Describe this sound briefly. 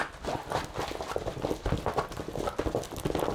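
Rolled diamond-painting canvas with its clear plastic cover film being unrolled and smoothed out by hand on a table.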